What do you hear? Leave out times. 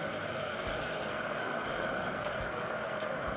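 Heat gun blowing hot air onto a CPU socket to reflow the solder paste under a replacement pin: a steady rushing hiss that comes on suddenly and holds level. A few faint light clicks sound over it.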